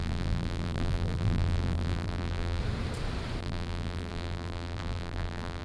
Thunderstorms, Traffic Sound, At the junction
Keelung City, Taiwan, 18 July 2016